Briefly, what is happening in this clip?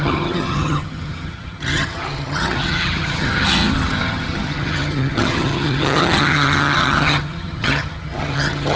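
Motocross bike engines revving hard as the bikes ride past on a dirt track.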